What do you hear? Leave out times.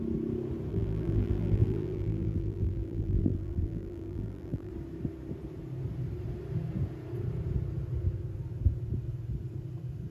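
A low background rumble with a faint held hum.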